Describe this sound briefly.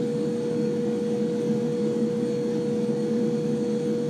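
Upright vacuum cleaner running steadily: a constant motor whine with one strong steady tone over a low rushing noise, picked up at about four feet by a microphone with no booth around it.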